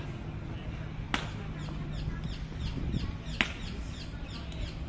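Hobnailed tsarouchi clogs of an Evzone guard striking stone paving in the slow ceremonial march: two sharp clacks a bit over two seconds apart. Birds chirp in quick downward-sliding notes between the steps.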